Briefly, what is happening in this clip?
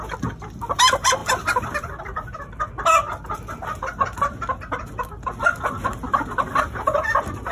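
A flock of chickens keeps up continuous clucking and cackling danger calls, the warning they give when a predator is about.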